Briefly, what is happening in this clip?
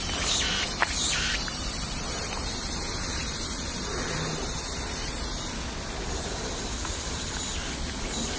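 Outdoor summer ambience.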